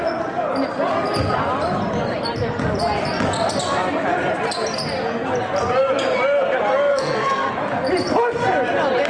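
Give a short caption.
Basketball bouncing on a hardwood gym floor amid overlapping voices and shouts from players and spectators, echoing in a large gym.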